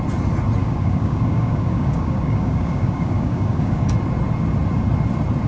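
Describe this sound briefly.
Steady low rushing noise inside a Boeing 777-300ER's cabin in cruise flight, the sound of the jet engines and the airflow.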